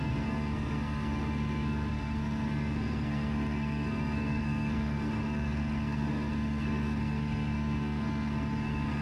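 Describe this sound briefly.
Airbus A321 jet engines running steadily during the climb after takeoff, heard inside the cabin over the wing: a constant low rumble of air noise with a set of steady engine tones over it.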